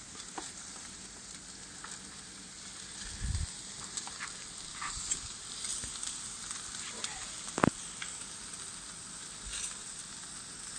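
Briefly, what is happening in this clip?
Meat sizzling faintly on an iron grill grate over wood embers, with scattered pops and crackles.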